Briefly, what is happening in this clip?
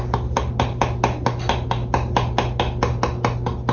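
Shaker box of ground pepper being shaken over raw catfish fillets on a plate.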